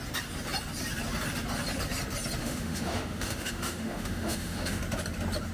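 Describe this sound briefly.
Crawler excavators working: a Hyundai 290LC's diesel engine running with a steady low hum, while steel tracks and metal parts clank and rattle.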